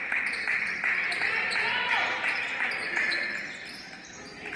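A basketball dribbled on a hardwood gym floor, about three bounces a second, over the chatter of voices in the gym; the dribbling stops about three seconds in.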